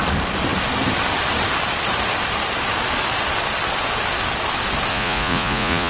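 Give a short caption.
Water spinach stir-frying in a large wok: a steady sizzling hiss.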